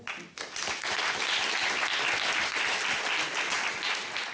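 Audience applauding: many hands clapping, swelling quickly just after the start and gradually thinning toward the end.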